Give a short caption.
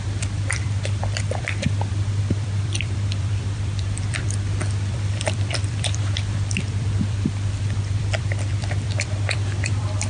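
A siamang biting and chewing toast: faint, irregular crunches and mouth clicks over a steady low hum.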